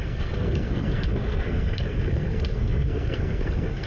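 Running footsteps crunching through dry leaf litter, with scattered sharp crackles and wind rumbling on a body-worn camera's microphone.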